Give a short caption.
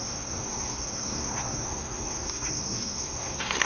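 A steady, high-pitched chorus of insects chirring in the field.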